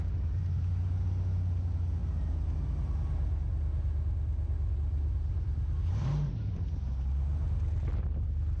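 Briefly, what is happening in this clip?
An OBS GM full-size pickup's engine and exhaust, heard from inside the cab while driving: a steady, loud low rumble.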